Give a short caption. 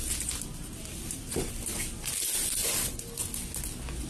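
Crunchy slime packed with white foam beads being squeezed and kneaded by hand, giving an uneven run of crackles and squelches.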